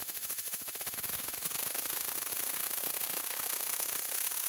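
Small homemade piston engine running fast on compressed air, giving a very rapid, even chuffing clatter of air exhaust and moving parts. The engine is running freely and is still in working order after a year in storage.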